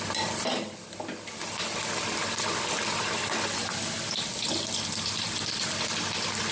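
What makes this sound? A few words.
deep frying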